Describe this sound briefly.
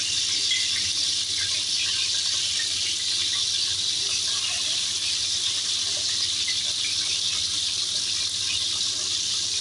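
Chicken pieces frying in hot oil in an aluminium pan: a steady sizzling hiss.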